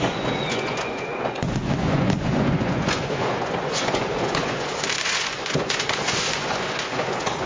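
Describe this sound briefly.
Many consumer rockets and firecrackers going off at once, a continuous overlapping barrage of cracks, pops and bangs.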